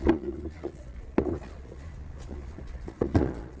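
Handling noise from a phone camera's microphone: three sharp knocks and rubbing as the rig is touched, with a brief hum of voice at the first knock, over a steady low rumble.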